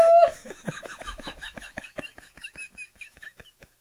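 A man's helpless laughter: a loud voiced laugh breaks off about half a second in and turns into a run of quiet, breathy gasps, several a second.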